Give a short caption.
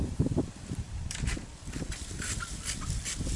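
Scattered snaps, clicks and rustling of palm fronds as a rope-operated pole pruner cuts a coconut palm frond.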